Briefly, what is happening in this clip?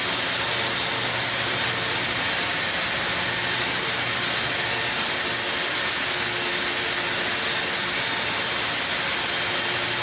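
Circular knitting machine running: a steady, loud mechanical whir with faint humming tones in it.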